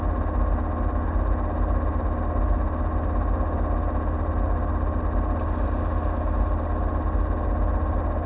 Sound effects > Other mechanisms, engines, machines
A recording of the inside of a train from a recent trip to London using a contact mic.
contact, field, mic, recording, rumble, train